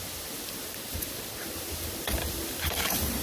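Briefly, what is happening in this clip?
Wooden digging stick knocking and scraping in dry soil while digging out bamboo shoots.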